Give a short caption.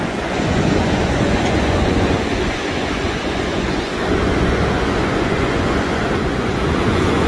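Ocean surf breaking and washing up a sandy beach, a steady rush of noise with a low rumble of wind buffeting the microphone.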